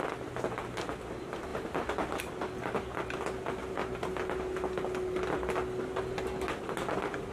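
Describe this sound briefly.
Small metallic clicks and taps of ring-terminal wire lugs and terminal studs being handled and fitted on an electric motor's terminal block.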